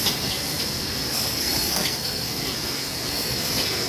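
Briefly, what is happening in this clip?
Steady roar of a commercial kitchen's wok range and extraction hood, with a steady high whine and a few sharp clinks of metal utensils and bowls scattered through it.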